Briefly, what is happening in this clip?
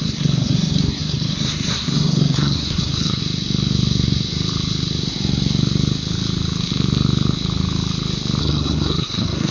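Domestic cat purring close to the microphone.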